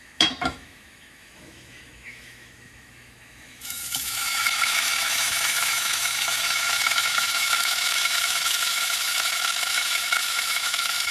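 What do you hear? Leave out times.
A5 wagyu steak sizzling as it fries in hot oil in a pan.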